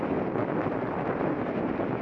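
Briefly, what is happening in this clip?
Steady rush of wind on the microphone of a mountain bike being ridden, with faint rattles and knocks from the bike over rough trail.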